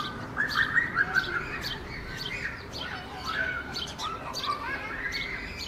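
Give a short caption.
Sparrows chirping.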